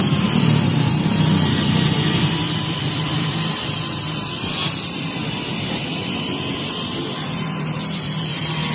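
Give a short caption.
A power tool working metal runs steadily with a high whine over a dense hiss.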